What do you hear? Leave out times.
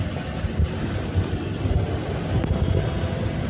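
Pickup truck engines running, with a steady low rumble, small bumps of wind and handling on the phone microphone, and a few sharp knocks.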